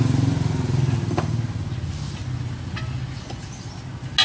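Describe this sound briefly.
A steady low engine-like rumble that swells and fades, with sharp metal clinks now and then as the stainless exhaust pipe sections are handled.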